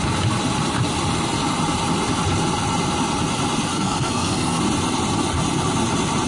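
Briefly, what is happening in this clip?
Ride-on miniature railway train running along its track, a steady rumbling and hissing running noise from the wheels and drive.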